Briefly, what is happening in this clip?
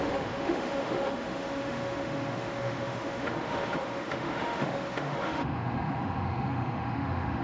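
Miyano BNC-34T CNC lathe completing its homing cycle.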